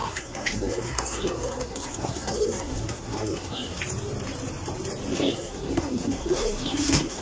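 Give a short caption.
Many domestic pigeons cooing together in a loft, their calls overlapping throughout.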